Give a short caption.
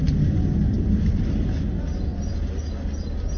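A car passing by.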